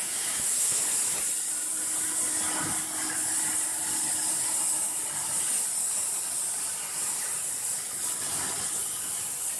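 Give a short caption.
Plasma arc of a CNC plasma cutting table's torch cutting through metal plate: a loud, steady hiss.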